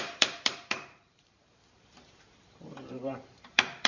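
A tool knocking sharply on a scooter's aluminium exhaust silencer: four quick metallic taps about a quarter second apart, then one more near the end. The taps are working at a silencer part that is stuck and won't come free.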